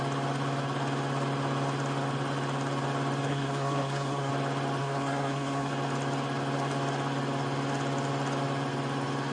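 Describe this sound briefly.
Milling machine running, its cutter milling along the edge of steel plate clamped in a vise: a steady mechanical hum made of several held tones.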